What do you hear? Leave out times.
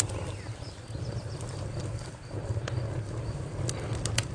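Wood fire burning in a fireplace: logs crackling with frequent irregular sharp pops over a steady low rumble of the flames.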